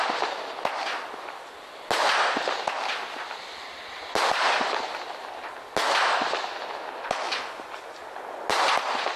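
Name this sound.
firework battery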